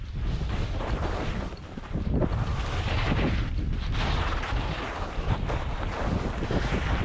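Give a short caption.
Wind rushing over the camera microphone of a skier going downhill, mixed with skis scraping on packed snow.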